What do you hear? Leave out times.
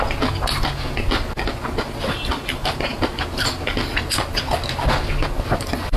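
Close-up biting and chewing of a chocolate-coated frozen banana on a stick, its chocolate-and-nut shell crunching in many short, irregular clicks.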